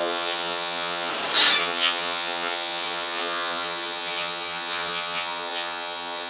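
Wind blowing through a tall leafy tree, with faint, short high squeaks from its branches straining in the wind, which sound like a branch about to break off.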